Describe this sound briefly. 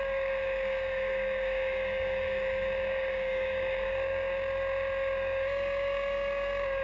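Align T-Rex 500E electric RC helicopter in a low hover, heard from a camera mounted on its own frame.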